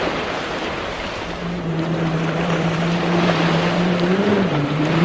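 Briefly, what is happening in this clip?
Water rushing and waves breaking around a boat hull, with wind on the microphone and the faint steady note of a Cobia's single Yamaha 150 outboard.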